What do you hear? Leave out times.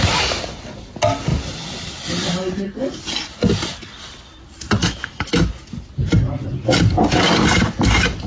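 A wooden stir stick scraping and knocking around the inside of a metal paint tin as paint is mixed, in an irregular run of scrapes and taps.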